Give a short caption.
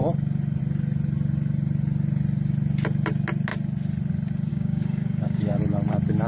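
A steady low machine hum.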